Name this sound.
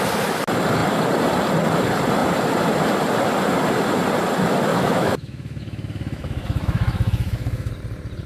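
rushing water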